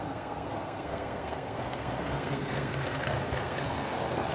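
Model train running on the layout's track, a steady rumble with light clicks of wheels over rail joints, growing louder as a model steam locomotive approaches on the adjacent line.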